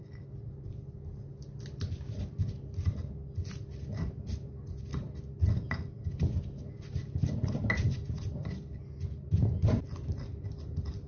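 Stone pestle (ulekan) crushing and grinding candlenut, shallots, garlic and turmeric with salt in a stone mortar (cobek): irregular knocks and scraping of stone on stone, with louder crushing strikes around the middle and near the end.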